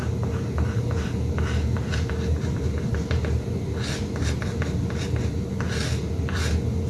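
A stick of white chalk scratching in short strokes on an acrylic-painted canvas panel as an outline is drawn, louder from about three and a half seconds in. A steady low hum runs underneath.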